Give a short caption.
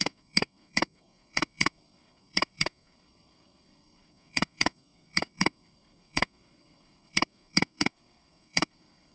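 Computer mouse clicks: about sixteen sharp clicks, several in quick pairs that are double-clicks, from navigating drives and folders in Windows.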